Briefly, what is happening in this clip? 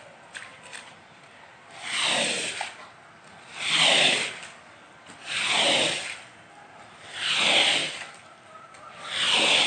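A floor wiper (squeegee) is pushed in strokes across a soaked carpet, swishing and scraping soapy water off it to clear out the detergent.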